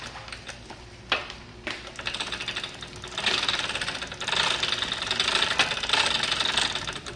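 Garage door opener running as the door rises: a steady mechanical rattle over a low hum, with a couple of sharp clicks about a second in.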